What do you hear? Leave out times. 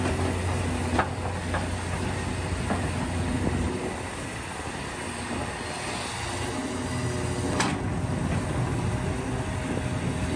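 Large hydraulic excavator at work.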